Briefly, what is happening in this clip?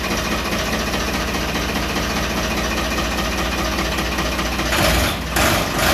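Diesel tractor engine running steadily.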